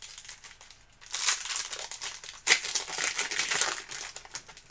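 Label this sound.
card wrapper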